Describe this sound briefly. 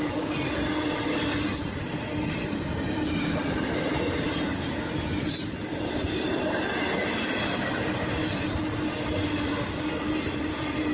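Florida East Coast Railway freight train rolling steadily past at a grade crossing: continuous rumble of car wheels on the rails, with scattered sharp clicks as the wheels pass over rail joints.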